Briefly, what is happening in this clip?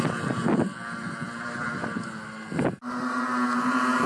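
Small motorcycle engine running and revving as the bike slides through the bends, its pitch rising and falling with the throttle.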